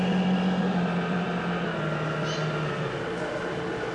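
Radio-controlled model fireboat's motor humming steadily, dropping in pitch about two seconds in and again a second later, as the boat slows.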